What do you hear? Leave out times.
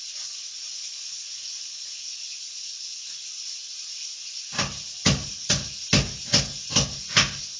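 Knife chopping on a cutting board.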